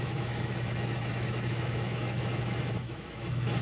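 Vintage Fisher 432 stereo receiver playing steady radio static over a low hum through its speaker, dipping briefly near the end as the tuning is turned.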